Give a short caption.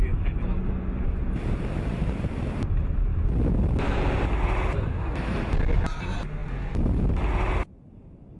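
A road vehicle running, with wind buffeting the microphone, in loud sections that change abruptly.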